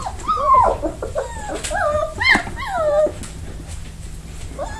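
Four-week-old Newfoundland puppies whimpering: a quick series of short high cries that fall in pitch, thinning out after about three seconds, with one more cry near the end.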